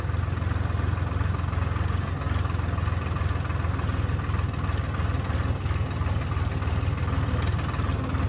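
Swaraj farm tractor's diesel engine running steadily under way, pulling a loaded trolley: a loud, even low engine note.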